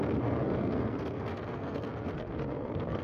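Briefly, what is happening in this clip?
Steady road and wind noise from a car travelling at speed on a highway, with wind rushing against the microphone.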